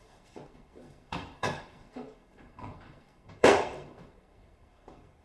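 Hands working at a Toyota Sienna's rear hatch around the license-plate recess and camera wiring: scattered light clicks and taps, with one sharp knock about three and a half seconds in, the loudest.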